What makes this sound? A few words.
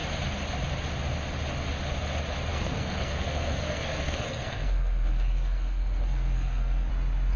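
truck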